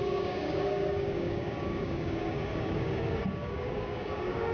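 A steady drone of several racing motorcycle engines heard from afar, a mix of held pitches with no single machine standing out.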